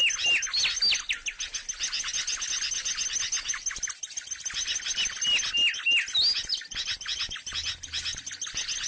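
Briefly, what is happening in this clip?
Mangrove whistler singing.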